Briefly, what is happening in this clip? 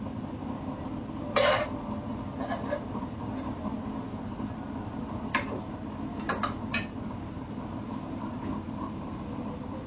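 Metal utensils clinking against pots and dishes.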